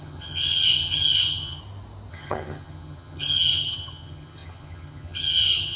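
A wild bird calling: five short calls, a pair, a single one, then another pair, each about two seconds apart.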